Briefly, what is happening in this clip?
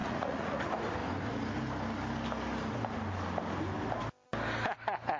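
Street noise.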